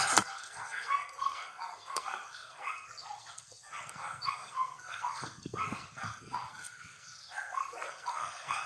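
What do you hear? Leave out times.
A pack of small dogs, Pomeranians, barking and yapping over one another.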